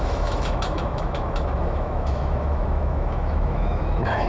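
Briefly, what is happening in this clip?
Steady low rumble of outdoor street traffic.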